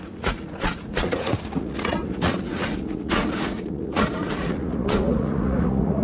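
Hand tools chipping and scraping at packed snow and ice: an irregular run of sharp crunching strikes, roughly two a second, over a steady low drone.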